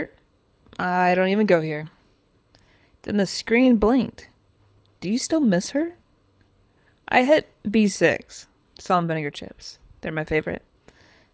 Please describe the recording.
Speech > Solo speech
“The Vending Machine Knows My Name” (surreal / absurd horror / deadpan weird)
A deadpan descent into vending machine madness. Bizarre, slightly creepy, and oddly emotional—perfect for strange audio fiction or voice acting with a twist. Script: It started when the vending machine said my name. I hadn’t put money in yet. Just walked up, craving chips. “Hello, Marcus,” it said. My name’s not on my badge. Not on my shirt. I don’t even go here. Then the screen blinked: “Do you still miss her?” I hit B6. Salt & vinegar. The bag came out already open. Yesterday it offered me forgiveness. Today it offered a knife and a choice. I think it’s trying to help. The weird part? The chips are still really good.
Script, absurd, weirdfiction, surrealhorror